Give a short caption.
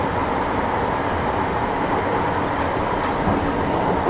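Running noise heard from inside a JR Hokkaido 733 series 3000-subseries electric train at a steady speed: a continuous rumble of wheels on rail with a faint steady hum. A few separate wheel knocks over the rails break it.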